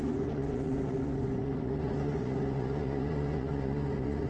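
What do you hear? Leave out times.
Stand-up jet ski engine running at a steady high pitch while the craft skims at speed, over a rush of wind and water spray heard from a camera mounted on the hull.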